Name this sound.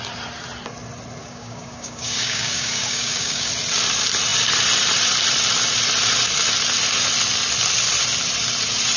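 frying food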